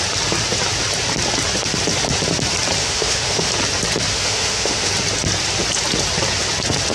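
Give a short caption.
Steady rain falling on forest leaves: an even hiss dense with many separate drop hits.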